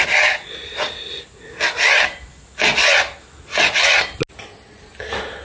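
Chef's knife slicing soft roasted red pepper into strips on a plastic cutting board: short rasping strokes of the blade through the flesh and onto the board, about one a second. A single sharp click about four and a half seconds in, then quiet.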